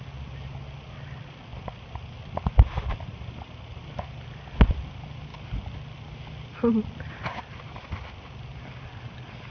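A few sharp, isolated thumps over a quiet background, the loudest about two and a half and four and a half seconds in, and a short burst of voice near seven seconds.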